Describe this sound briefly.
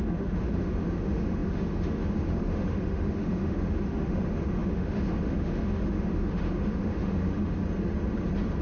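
An engine running steadily, a deep, unchanging drone.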